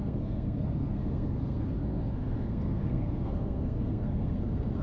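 Steady low rumble of an Airbus A350-900 cabin on final approach, the Rolls-Royce Trent XWB engines and the airflow over the extended flaps heard from a window seat behind the wing.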